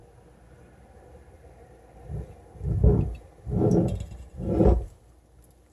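A person tasting from a spoon, making a few low, closed-mouth "mm"-like murmurs a couple of seconds in. A short, sharp knock follows near the end.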